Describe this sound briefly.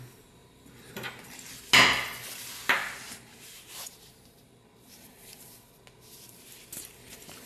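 Handling noises from a Pierre Hardy calfskin leather messenger bag being moved and set down on a cloth dust bag. Scattered knocks and light clinks from the strap's metal clasp, with soft rustling.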